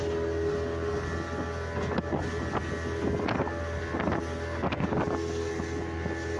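A small motorboat's engine running steadily under way, with wind on the microphone. From about two seconds in, a series of irregular sharp knocks and splashes, the hull slapping through the chop.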